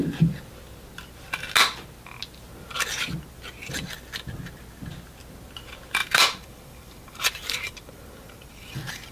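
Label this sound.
paper punch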